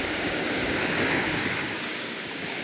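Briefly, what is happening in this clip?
Small sea waves breaking and washing up a pebbly shore, with wind on the microphone.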